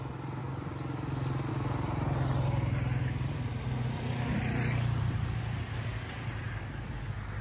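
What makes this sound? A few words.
passing vehicle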